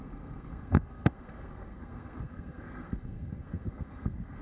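Wind rushing over the camera microphone on a moving motorcycle, with engine and road noise underneath. Two sharp knocks a little over half a second in are the loudest sounds.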